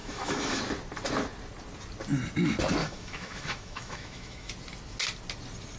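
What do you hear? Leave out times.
Scattered light clicks and taps of hands handling the opened plastic-cased scale.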